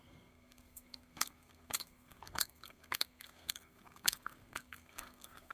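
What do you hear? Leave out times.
Close-up chewing of a chewy honey-filled rice cake (baekseolgi).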